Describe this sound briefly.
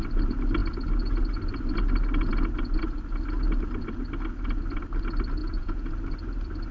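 Subaru Baja driving along a gravel road, heard from its roof rack: a steady low rumble of wind, tyres and engine, with scattered small ticks and a faint steady high whine.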